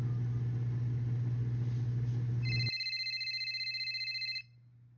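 Steady low hum with light hiss that cuts off about three seconds in. A telephone ring begins about two and a half seconds in and lasts about two seconds: an outgoing call ringing through to Santa's workshop in a prank-call app.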